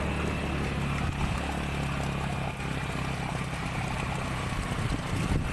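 Motorcycle-with-sidecar engine running steadily as it wades through floodwater, with water churning and splashing around the sidecar.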